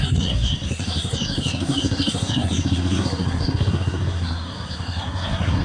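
Caged towa towa finches singing in a run of quick, high chirping notes. Under them a motorcycle engine idles with an even pulse, the loudest sound, fading out about four and a half seconds in.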